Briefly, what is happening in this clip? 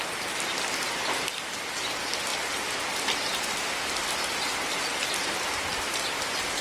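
Rain falling steadily: a constant dense hiss with many individual close drops ticking through it.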